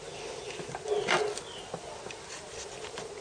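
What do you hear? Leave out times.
Three sharp clicks.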